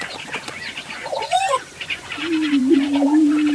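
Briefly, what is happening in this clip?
Male prairie chickens calling on a lek.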